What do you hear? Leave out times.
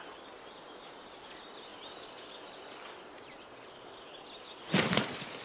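Two runs of six or seven evenly spaced turkey yelps, with faint small-bird chirps and a single sharp crack between them.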